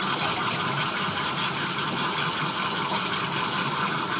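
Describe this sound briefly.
Water running steadily from a tap into a stainless steel kitchen sink, an even hiss that does not change.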